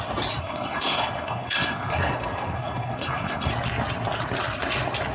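Kitchen tap running as canned tuna is rinsed in a small strainer to wash off its oil, with two sharp knocks about one and nearly two seconds in.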